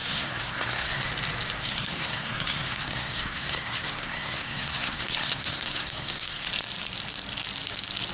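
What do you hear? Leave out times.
Whole fish frying in hot oil in a pan: a steady sizzle with dense, fine crackling.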